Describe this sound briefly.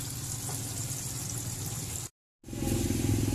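Hot cooking oil sizzling steadily under a wire basket of freshly fried battered chicken.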